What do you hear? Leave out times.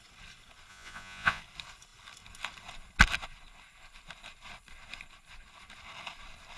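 Motorcycle riding over a bumpy dirt track: a low rumble of wind on the microphone with rattles and knocks from the bumps.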